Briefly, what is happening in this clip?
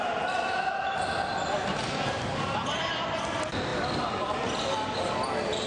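Basketball bouncing on a hardwood gym floor during a game, mixed with players' voices and calls echoing around a large gymnasium.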